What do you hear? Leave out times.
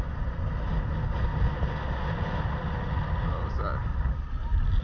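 Outboard motor running steadily at cruising speed, pushing a small open boat across the sea.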